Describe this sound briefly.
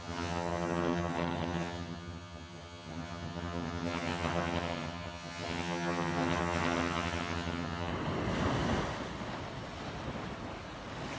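Small sea waves breaking and washing up a sandy shore.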